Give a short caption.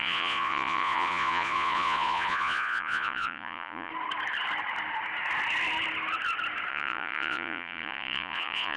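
BMW M5 drifting: the tyres squeal loudly over the engine held at high revs.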